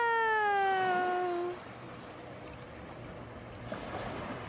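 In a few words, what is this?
voice, waves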